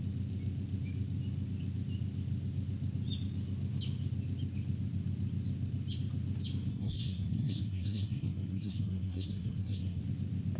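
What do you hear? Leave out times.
Newly hatching chicken chicks peeping.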